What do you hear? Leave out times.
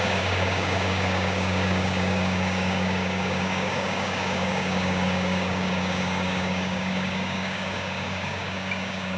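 Kubota DC-70 combine harvester at work harvesting rice: its diesel engine runs with a steady drone under the dense mechanical noise of the cutting and threshing gear.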